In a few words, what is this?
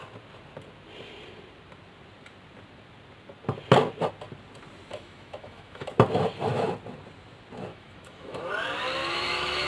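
blower fan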